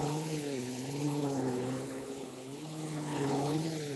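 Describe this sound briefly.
Bissell Powerforce upright vacuum cleaner running over carpet.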